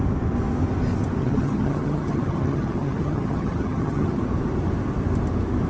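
Steady road noise of a moving car heard from inside the cabin: an even, low rumble of tyres and engine at cruising speed.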